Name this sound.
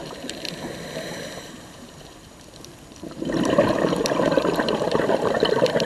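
scuba regulator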